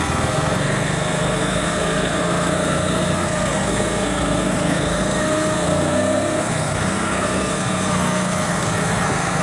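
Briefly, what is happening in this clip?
1981 Honda ATC185S three-wheeler's air-cooled four-stroke single-cylinder engine running under way, its note rising and falling several times with throttle and gear changes. A steady squeal holds its pitch through the changes in engine speed, an engine fault not yet traced.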